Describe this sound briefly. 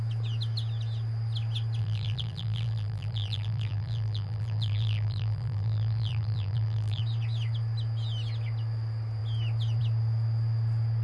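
Seven-week-old chicks peeping.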